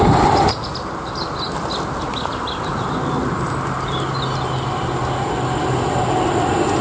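The noise of a passing train, cut off abruptly just under half a second in. Then small birds chirping, and the low steady drone of an approaching Class 70 V16 diesel freight locomotive growing slowly louder.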